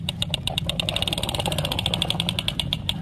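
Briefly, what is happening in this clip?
Plastic toy tractor rolling over sand.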